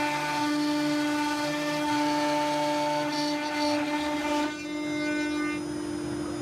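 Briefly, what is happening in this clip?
A greenBull CNC router cutting parts from a sheet, its spindle running with a steady whine throughout. In three long spells the cutting grows louder and harsher, separated by two quieter stretches where the bit moves through lighter passes.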